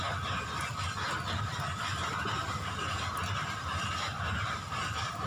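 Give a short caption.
Cooking fire of dry leaves burning under a pot on a brick hearth, crackling irregularly, over a low rumble.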